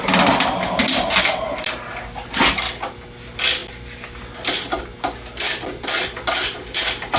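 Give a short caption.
Hand socket ratchet loosening a pulley bolt on the front accessory drive of a Ford 351 Cleveland V8. A few sharp metal clicks and knocks come first.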